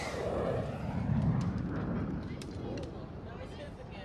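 A crowd of children and adults shouting and cheering together as paper airplanes are launched, swelling about a second in and dying down toward the end. It opens with a high sound falling in pitch.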